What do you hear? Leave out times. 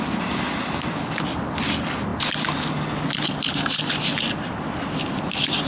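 Strips of paper-backed butyl tape being laid and pressed around a plastic RV water-fill plate: irregular crackling, scraping and clicking handling noises.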